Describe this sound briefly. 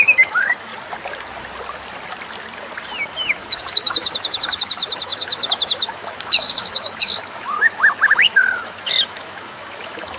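White-rumped shama singing in varied phrases of chirps, whistles and fast high trills.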